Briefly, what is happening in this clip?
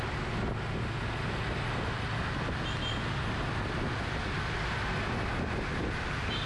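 Motorbike riding in traffic, heard from a camera mounted on the bike: steady engine and road noise with wind on the microphone.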